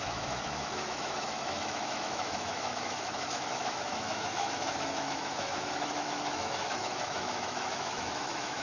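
Mini combine harvester running steadily as it cuts and threshes standing rice: the engine and machinery make a continuous loud, even noise.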